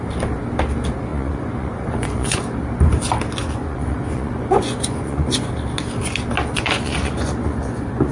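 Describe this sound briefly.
A small paper information booklet from an iPhone box being handled and its pages flipped.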